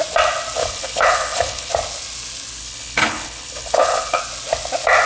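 Chef's knife slicing parsnip and carrot on a wooden cutting board: irregular knocks of the blade against the board, a few sharper than the rest, over a faint sizzle of onions browning in a pot.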